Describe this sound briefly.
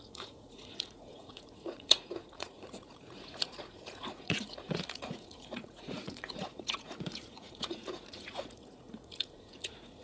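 Close-miked eating: chewing and biting through hand-mixed rice and fried pakoras, with many sharp, irregular crunches.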